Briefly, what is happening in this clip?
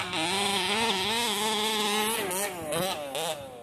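Rovan 1/5-scale RC car's small two-stroke gas engine revving up and down with constantly changing throttle.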